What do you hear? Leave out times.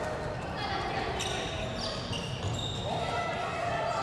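Handball game sound: the ball bouncing on the wooden court floor amid shouting from players and courtside supporters.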